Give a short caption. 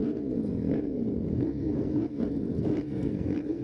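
Several motocross bikes' engines racing together, revving up and down continuously, their pitches rising, falling and crossing over one another.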